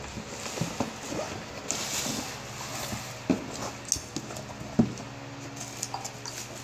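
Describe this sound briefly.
Packaging being handled: plastic bubble wrap crinkling and rustling, and cardboard boxes knocked and set down on a table, with a few sharp knocks.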